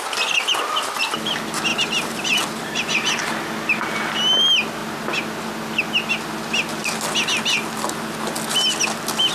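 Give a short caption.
A group of young Ameraucana chicks peeping and cheeping in a brooder: many short, high chirps, some rising and falling, scattered throughout, with light clicks.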